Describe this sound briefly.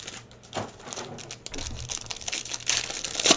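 Foil trading-card pack wrapper crinkling as hands open and crumple it.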